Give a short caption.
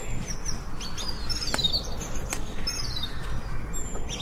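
Wild birds chirping and singing.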